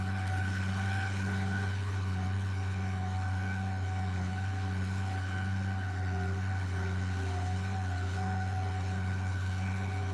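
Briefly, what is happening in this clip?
Oliver 770 tractor's six-cylinder engine running steadily at wide-open throttle under load, pulling a 10 ft John Deere RWA disc harrow in fourth gear, with a steady whine over the engine note.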